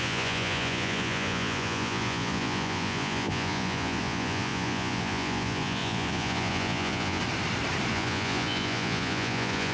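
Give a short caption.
Muddy floodwater rushing and churning below a barrage's open gates.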